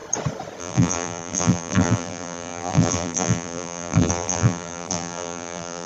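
Irregular sharp clicks of a computer mouse and keyboard, many coming in quick pairs.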